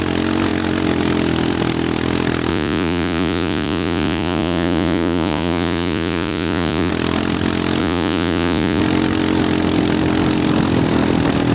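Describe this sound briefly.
Honda TRX700 quad's engine running steadily as it tows a boat through tall grass, its pitch rising and falling with the throttle, with a constant rush of wind and grass noise on the microphone.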